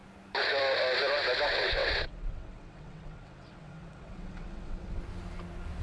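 Air traffic control radio chatter through a scanner, tinny and narrow, ending a little over two seconds in. Then a low rumble and steady hum from a taxiing AV-8B Harrier's Pegasus jet engine, growing louder toward the end.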